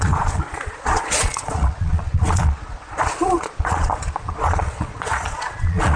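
Footsteps crunching on loose river gravel and stones, an irregular run of short steps.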